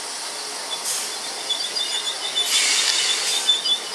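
Train moving slowly with its wheels squealing on the rails in short, repeated high squeaks, over a steady rumble and a few brief bursts of hiss.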